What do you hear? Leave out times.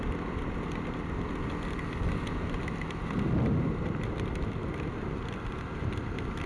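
Bajaj Pulsar NS200 motorcycle ridden at road speed in heavy rain: a steady, loud mix of wind rush, engine and tyres hissing through water on a wet road.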